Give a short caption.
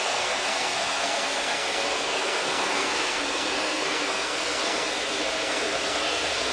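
Hand-held hair dryer with a diffuser attachment.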